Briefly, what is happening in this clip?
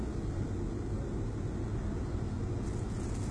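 Steady rumble of a vehicle driving in a downpour, heard from inside the cabin, mixed with the rush of rain and water cascading down the rock face beside the road.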